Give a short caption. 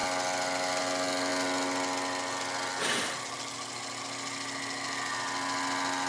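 Sherline benchtop milling machine running steadily, its motor and spindle whining as a small end mill cuts into a brass bearing box, with some tones slowly shifting in pitch.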